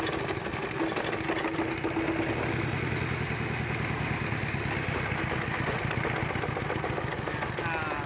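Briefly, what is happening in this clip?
Jiang Dong ZH1115 single-cylinder four-stroke diesel engine running steadily with a fast, even chug.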